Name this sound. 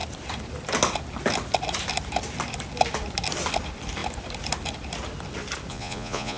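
monkey drinking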